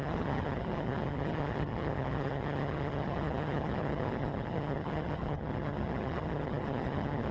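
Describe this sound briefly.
A car driven at track speed, heard through a roof-mounted camera's microphone: a loud, steady wind rush over the microphone, mixed with engine and tyre noise.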